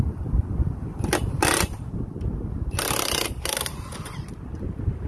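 Wind buffeting the microphone, with a few short, loud hissing bursts, the longest about three seconds in.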